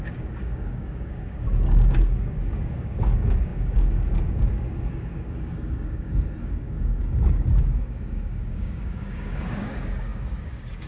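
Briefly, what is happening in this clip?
Road noise inside a moving car: a steady low engine and tyre rumble, with several louder swelling whooshes along the way.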